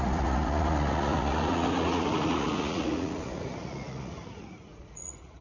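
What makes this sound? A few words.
garbage truck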